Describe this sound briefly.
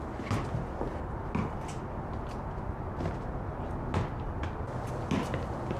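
Basketball bouncing on a concrete court: about eight separate sharp bounces at uneven intervals over a steady hiss.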